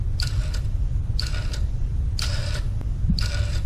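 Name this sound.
clock mechanism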